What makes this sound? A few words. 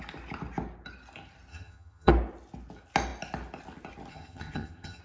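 spoon and bowl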